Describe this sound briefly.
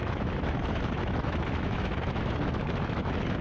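Steady rush of wind buffeting an action camera mounted low on the side of a car travelling at about 60 to 75 mph, with no distinct engine note standing out.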